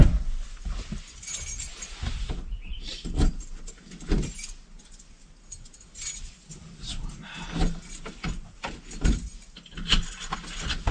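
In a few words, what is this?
keys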